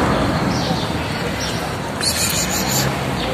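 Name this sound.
traffic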